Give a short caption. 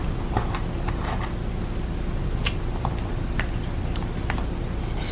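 Light clicks and taps of small plastic and metal parts being handled as a mini SG90 servo is fitted into its mount on a Meccano frame.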